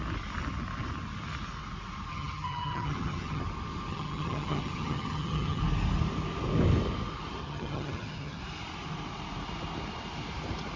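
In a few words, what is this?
truck engine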